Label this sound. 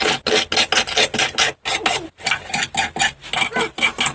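wire brush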